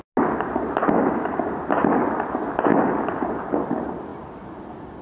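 Heavy distant celebratory gunfire: many shots fired into the air overlap into a dense, echoing crackle, with a few sharper, louder reports standing out. The sound cuts out for a moment near the start, and the firing thins out after about four seconds.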